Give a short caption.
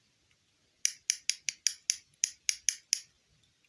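Small plastic doll and its rubbery clip-on dress being handled.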